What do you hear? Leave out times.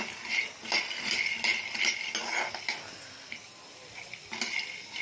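Steel ladle stirring peanuts as they roast in a kadhai.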